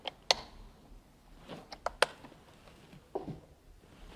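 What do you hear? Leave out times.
A scattering of sharp clinks and small knocks as altar vessels (cruets, lavabo dish) are handled and set down after the priest's hand-washing at the offertory.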